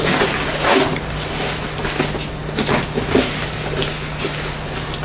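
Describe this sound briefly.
Tape-wrapped cardboard parcel being handled, turned over and worked at with scissors: a few short knocks and scrapes of cardboard and tape, over a faint steady hum.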